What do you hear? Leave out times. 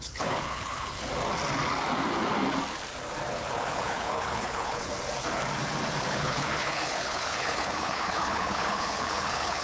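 Water gushing from a garden hose into a plastic kiddie pool.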